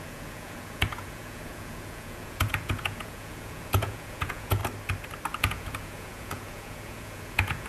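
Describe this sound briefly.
Typing on a computer keyboard: irregular runs of key clicks with short pauses between them, over a faint steady low hum.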